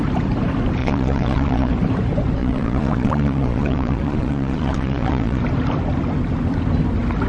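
Harbour water lapping gently against moored small boats, with faint small splashes and ticks over a low steady rumble.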